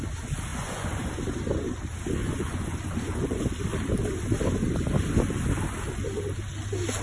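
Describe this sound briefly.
Wind buffeting the microphone in a steady low rumble, over small waves washing onto a pebble beach.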